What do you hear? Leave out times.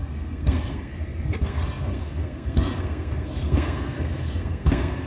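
Narrow-gauge steam locomotive 99 1781-6, a DR class 99.77–79 tank engine, coming slowly up the track.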